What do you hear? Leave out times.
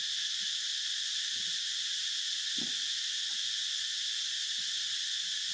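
Steady high-pitched chorus of forest insects, an even unbroken hiss.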